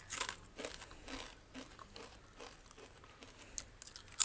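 Crisp crunching of a deep-fried pappada vada, a papadum in rice-flour batter, as it is bitten and chewed: irregular crackles with a louder crunch near the end. The crunch shows it has fried up perfectly crisp.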